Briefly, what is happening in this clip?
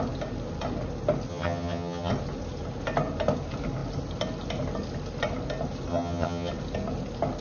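Garlic, onion and ginger sizzling in oil in a pot on a gas burner, while a wooden spoon stirs them and knocks against the pot at irregular moments.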